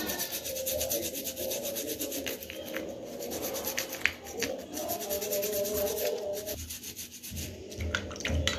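Toothbrush bristles scrubbing a wet rudraksha bead in quick repeated strokes, brushing the leftover fruit flesh out of its grooves, with a brief pause about six and a half seconds in.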